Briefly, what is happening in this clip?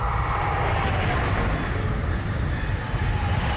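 Electric multiple unit train, two units coupled, passing close at speed.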